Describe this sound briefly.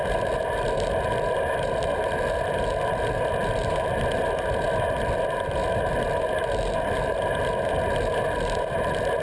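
Steady rush of wind and road noise picked up by a GoPro on a moving road bike, with a constant hum-like ringing from the camera housing.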